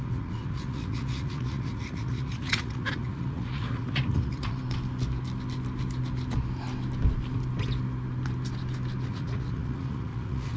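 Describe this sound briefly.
Knife scraping and slicing along a rockfish's backbone as it is filleted on a plastic cutting board: irregular short scrapes and clicks.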